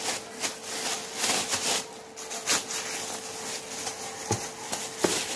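Thin plastic disposable gloves crinkling and rustling in irregular crackles as hands knead and press a lump of chocolate cookie dough, with soft pats of the dough, over a faint steady hum.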